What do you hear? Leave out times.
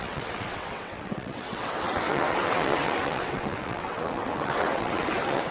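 Surf washing up on a sandy beach.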